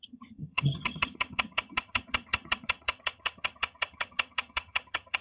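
Gaming mouse buttons clicked rapidly and evenly, about nine sharp clicks a second, starting about half a second in after some soft handling.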